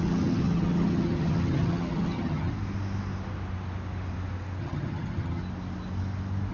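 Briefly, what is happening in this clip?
Motor vehicle engines running nearby.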